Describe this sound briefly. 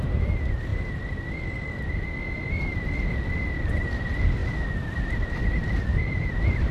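Strong wind buffeting the microphone: a loud, deep rumble that swells and eases. Over it runs a thin high whistle that wavers slightly around one pitch throughout.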